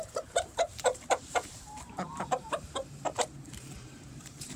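Domestic hens clucking: a quick run of short clucks, several a second, in the first second and a half, then sparser, softer calls and a few sharp ticks, dying down near the end.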